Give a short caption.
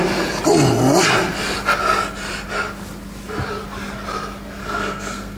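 A man panting heavily and letting out strained, wordless cries and gasps while straining to revive an unconscious man.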